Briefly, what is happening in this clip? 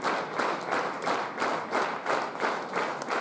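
Audience applauding in unison.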